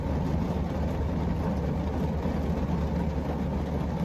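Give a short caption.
Heavy rain falling on the roof and windows of a car, heard from inside the cabin as a steady, even hiss, with a low steady rumble underneath.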